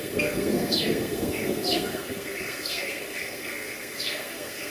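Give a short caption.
Small birds chirping repeatedly in quick short notes.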